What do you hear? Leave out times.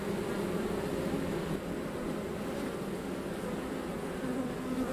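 Western honeybees buzzing en masse on the comb: a dense, steady hum of many wings.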